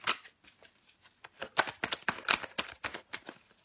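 Tarot deck being shuffled by hand: the cards click and slide against each other in quick irregular runs, with a short pause about half a second in before the shuffling picks up again.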